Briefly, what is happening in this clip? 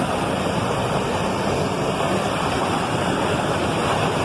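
Rushing water of a waterfall and its stream: a steady, even rush that does not change.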